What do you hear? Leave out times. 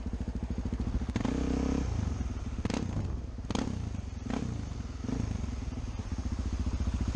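Dirt bike engine heard close up from the rider's helmet, revving up and down repeatedly as the bike is wheelied and ridden through traffic.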